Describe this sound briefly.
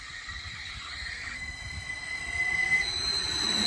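Aarhus Letbane light-rail train running in alongside a station platform, getting louder as it comes close.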